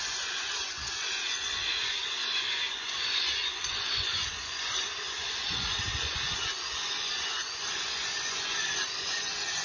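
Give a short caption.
Electric angle grinder with an abrasive disc grinding a forged steel cleaver blade: a steady, high, gritty grinding of disc on steel.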